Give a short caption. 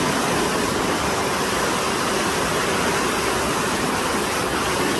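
Steady rush of whitewater churning down a concrete artificial slalom course.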